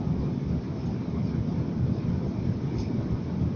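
Steady low cabin rumble of an Airbus A330-300 on approach, made by its Rolls-Royce Trent 700 engines and the airflow over the wing with the flaps extended.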